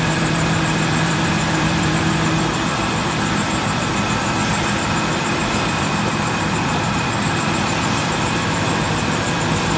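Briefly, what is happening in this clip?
Truck-mounted crane's engine running steadily while the crane holds and swings a hoisted load.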